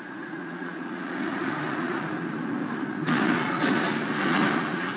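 Steady road and engine noise heard from inside a moving car. About three seconds in, a loud vehicle crash: a heavy impact followed by several more thumps and scraping as a vehicle ahead rolls over onto its side.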